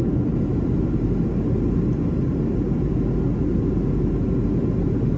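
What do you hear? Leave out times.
Jet airliner cabin noise heard from a window seat beside the wing engine: a loud, steady rumble of the turbofan engine and airflow, with faint constant whines above it.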